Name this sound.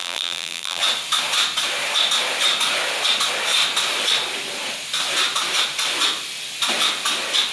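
spray foam gun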